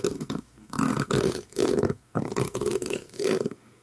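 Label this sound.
diamond painting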